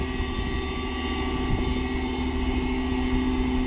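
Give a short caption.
Self-propelled field sprayer running steadily as it drives along spraying the crop: an even engine hum with several steady higher tones over a low rumble.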